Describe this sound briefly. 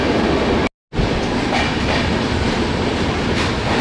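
Passenger train coaches running through a concrete tunnel, heard from an open door: a loud, steady rumble of wheels on rail.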